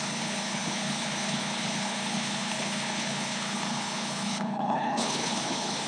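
Airbrush hissing steadily as it sprays weathering paint along a model's panel lines, over a steady low hum. The hiss cuts out for about half a second around four and a half seconds in, then resumes.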